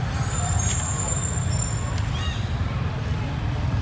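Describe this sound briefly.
A steady low rumble.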